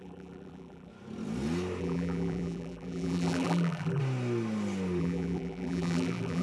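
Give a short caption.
2016 Lada Vesta's four-cylinder petrol engine free-revved while parked, in three spells of repeated blips with the pitch rising and falling.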